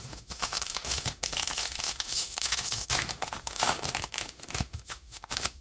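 Sealed wrapper of a baseball card pack being torn open and crinkled by hand: a dense run of crackling and tearing that eases off near the end.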